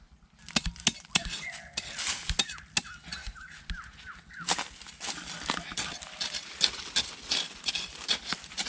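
Machete blade scraping and knocking into dry soil and leaf litter, a fast, irregular run of scrapes and knocks. A string of short falling chirps sounds about one and a half to three and a half seconds in.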